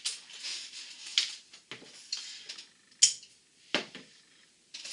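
Handling noises at a workbench as a wire fishing leader and a pair of crimping pliers are moved about: scattered rustles and light clicks, with a sharp knock about three seconds in and a smaller one just after.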